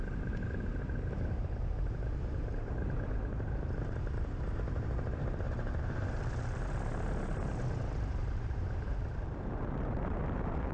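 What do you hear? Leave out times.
Powered paraglider (paramotor) engine and propeller running steadily behind the pilot, loud and constant, with wind rushing past the camera in flight.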